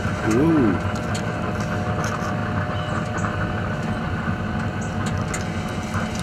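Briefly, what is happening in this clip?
A steady mechanical hum with a couple of steady droning tones.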